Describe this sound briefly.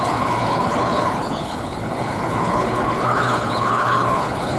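Outdoor ambience: a distant siren's slow rising and falling wail.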